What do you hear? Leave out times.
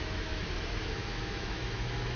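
City bus engine and road noise heard from inside the cabin while driving: a steady low rumble with a faint hum above it.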